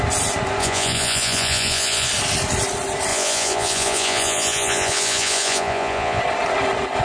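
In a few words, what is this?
sanding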